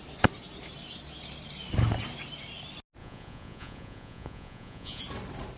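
A caged finch gives a few short, high-pitched chirps about five seconds in. Earlier there is a single sharp click about half a second in and a dull thump about two seconds in.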